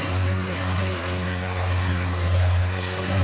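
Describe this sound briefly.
Farmall 560 pulling tractor's engine running steadily at low revs while hitched to the sled.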